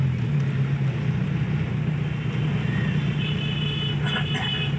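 Car engine drone and road noise heard from inside the cabin while driving in dense city traffic, with a few short vehicle horn honks about three and a half seconds in and near the end.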